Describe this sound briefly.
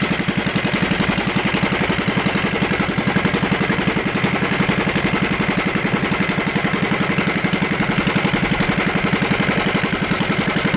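Small boat engine running steadily under way, a fast, even putter that holds the same pace throughout.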